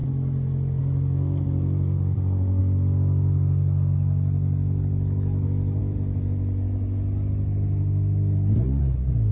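Toyota AE86 Corolla's twin-cam four-cylinder engine idling close by with a steady note, then revving unevenly about eight and a half seconds in.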